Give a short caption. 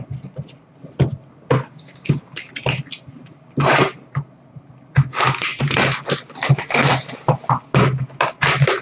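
Hockey card packs being torn open and handled: irregular crinkling and tearing of the pack wrappers, with cards shuffled between the tears.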